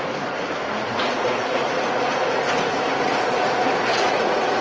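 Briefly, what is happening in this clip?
Office laser printer running: a steady mechanical whirr that starts abruptly.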